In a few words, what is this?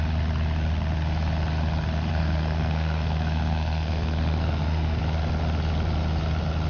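airplane engine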